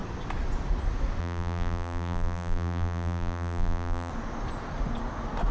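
Street ambience while walking: a steady low rumble with faint, scattered high bird chirps and a few light clicks.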